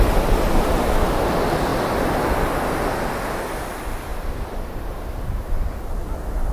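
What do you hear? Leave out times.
Ocean surf: small waves breaking and washing up the sand in slow surges, rising and easing several times. Wind rumbles on the microphone through most of it.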